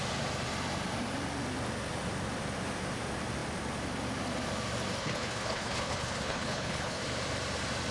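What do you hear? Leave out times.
Boat engine running steadily under way while towing, with water rushing and splashing along a wooden hull.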